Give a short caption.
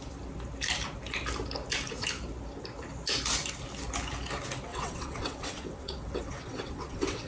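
Close-up chewing and crunching of tortilla-chip nachos.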